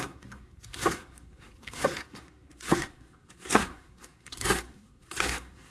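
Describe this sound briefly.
Chef's knife chopping through a stack of leafy greens and their crisp stems onto a wooden cutting board.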